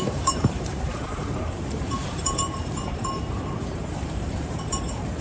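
Goats in grass and undergrowth, heard quietly, with scattered faint, brief high chirps and a few light clicks over a low background.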